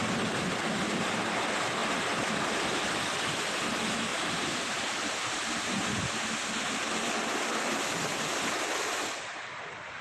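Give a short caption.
High-pressure washer jet spraying water against a pickup truck's body.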